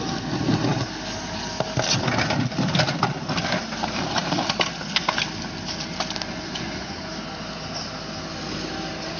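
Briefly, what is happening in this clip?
Mahindra EarthMaster SX Smart backhoe loader's diesel engine running steadily under load while the bucket scrapes and crunches through wet mud and stones.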